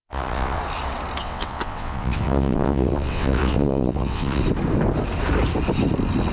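Half a second of silence, then a mountain bike riding down a dirt jump line: wind rumble on the microphone, tyres on loose dirt and sharp rattles and clicks from the bike, with the rumble louder from about two and a half seconds in.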